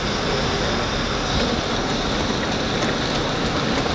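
Steady hiss of a Jeep SUV pulling slowly away on wet asphalt, its tyres on the wet surface, mixed with wind on the microphone.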